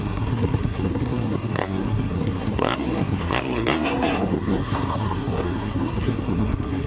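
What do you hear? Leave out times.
Several motocross bikes running at close range, loud and steady, with the throttles blipped up and down now and then.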